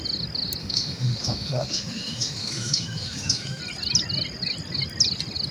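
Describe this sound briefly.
Evening insect chorus.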